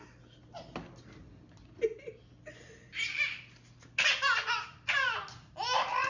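Baby laughing in several high-pitched bursts, starting about three seconds in and coming more strongly toward the end. Before that come two sharp knocks, about a second apart.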